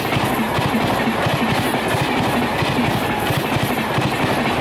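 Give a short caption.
Passenger coaches of the 12077 Chennai–Vijayawada Jan Shatabdi Express running past close by, with a loud, dense clatter of wheels on the rails.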